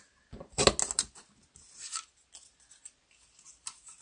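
Stampin' Up Banners Pick A Punch cutting the end of a cardstock greeting strip: a quick cluster of clicks and a snap about a second in as the punch is pressed, then faint paper rustling as the strip is drawn out of the punch.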